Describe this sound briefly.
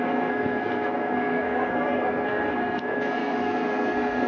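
Steady mechanical hum: several constant tones held over a dense rushing noise, unchanging in level throughout.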